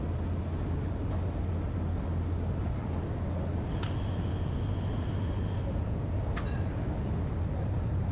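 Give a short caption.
Steady workshop noise with a low hum, and a few scattered metallic clinks of tools and parts being handled at a truck's front wheel hub.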